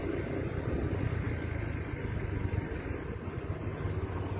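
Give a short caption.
Motor scooter engine running steadily while riding along, heard from the rider's seat.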